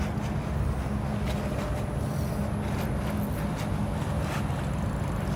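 Steady low engine drone, an unbroken hum with a constant pitch, most likely a boat's engine running nearby.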